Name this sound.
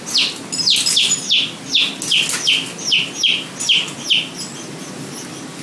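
chick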